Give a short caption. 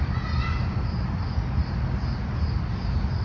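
Outdoor ambience: insects chirping in a steady, evenly repeating pulse over a low rumble.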